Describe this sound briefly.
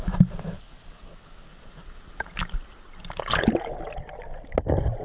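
Rushing water of a waterfall and its plunge pool close to the camera, with loud irregular splashing and sloshing as a swimmer moves through the water.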